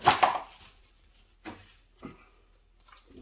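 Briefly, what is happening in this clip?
Water splashing and sloshing in a flooded sump basin as something is lowered into it, with a few sharp knocks of handling.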